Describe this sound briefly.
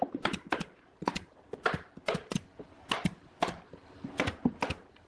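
Pneumatic staple gun firing again and again, fastening fibre lining inside a subwoofer cabinet.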